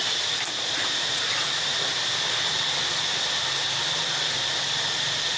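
Steady outdoor background noise with a constant high-pitched drone, and one sharp click about half a second in.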